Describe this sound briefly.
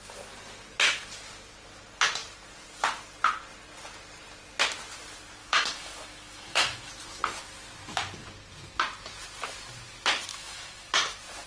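Stiletto heels with steel heels clicking sharply on a ceramic tile floor, one step after another at an uneven walking pace.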